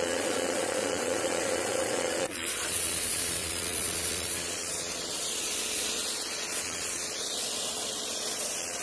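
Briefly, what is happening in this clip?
A pressure washer's motor running with a steady hum while its water jet sprays with a loud hiss.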